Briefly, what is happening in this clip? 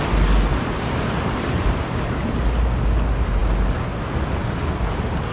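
Ocean surf washing against the shore, with wind buffeting the microphone.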